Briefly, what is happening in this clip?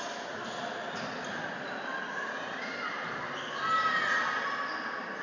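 A basketball bouncing on a hardwood gym floor over a steady murmur of crowd voices echoing in the hall.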